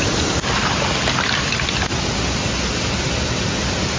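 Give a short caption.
Steady rushing of a waterfall, with a few short sharp sounds over it at intervals.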